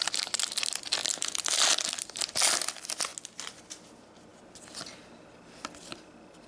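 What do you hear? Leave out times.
Hockey trading cards being flicked and slid against each other by hand while a pack is sorted: a run of small clicks and snaps.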